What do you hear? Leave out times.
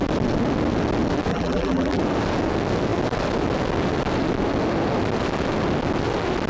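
RC F-14 Tomcat model in flight, picked up by its onboard FPV camera: a loud, steady rush of motor noise mixed with wind on the microphone.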